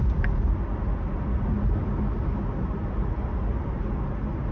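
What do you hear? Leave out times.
Road and tyre noise heard inside a Tesla's cabin while it drives at steady speed: a steady low rumble with no engine note.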